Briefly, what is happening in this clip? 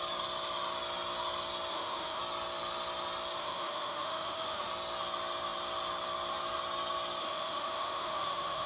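Pressure washer running steadily with a foam cannon spraying: a constant motor-and-pump whine over the hiss of the foam spray.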